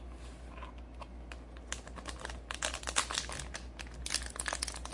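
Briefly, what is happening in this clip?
Foil Pokémon booster pack being handled and torn open by hand.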